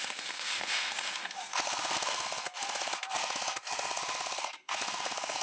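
Airsoft M60-style electric machine gun firing five long full-auto bursts, each about a second long: a rapid, evenly spaced mechanical rattle with brief pauses between bursts.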